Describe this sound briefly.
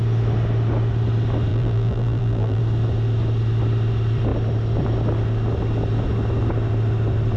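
Honda Valkyrie's 1832cc flat-six engine running at a steady cruise, with wind buffeting the microphone.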